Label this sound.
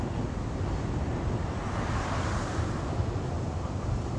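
traffic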